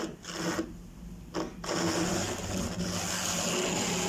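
A few short scrapes as the Minitrix N gauge model steam locomotive is handled on the track, then from about two seconds in its small electric motor runs with a steady whirr as it moves off along the rails.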